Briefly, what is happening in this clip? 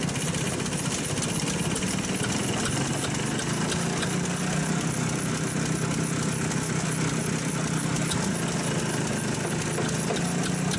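Old Nagase single-cylinder diesel stationary farm engine running steadily with a rapid, even knocking beat, soon after being started.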